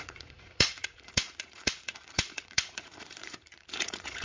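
March Snipper toy pellet pistol making sharp plastic clicks as its trigger is pulled repeatedly: five about half a second apart, a pause, then two more near the end. Its plastic wrapping crinkles briefly between them.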